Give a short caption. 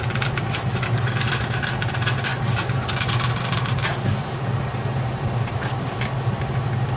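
Irregular light clicks and scratching over a steady low hum.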